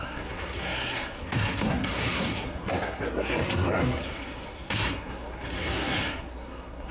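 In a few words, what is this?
weight stack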